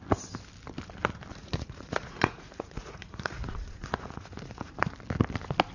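Kraft-paper padded envelope crinkling and crackling as it is handled close to the microphone, a dense run of irregular sharp crackles with a few louder ones near the end.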